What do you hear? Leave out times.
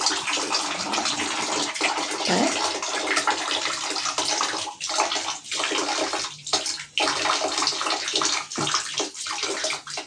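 Water running and splashing.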